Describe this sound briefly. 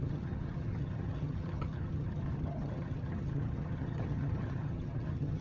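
Steady low rumble of a passenger train carriage rolling slowly out of a station, heard from inside the carriage.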